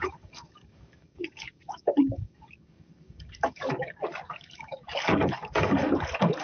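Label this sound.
water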